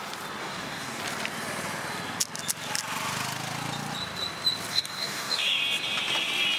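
Busy street ambience: traffic noise and background voices, with a few sharp clicks. A thin, high steady tone comes in about three and a half seconds in and holds for roughly three seconds.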